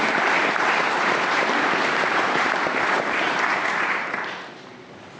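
Applause from a large seated audience in a big hall, dense clapping that dies away about four and a half seconds in. A brief louder sound follows just before the end.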